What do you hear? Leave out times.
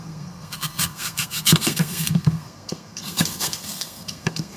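A paper carton being opened and handled, with rustling and clicks.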